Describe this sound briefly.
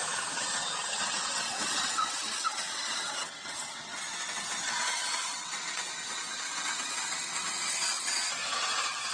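A woodworking tool working on wood: a steady hissing, scraping noise with a faint whine.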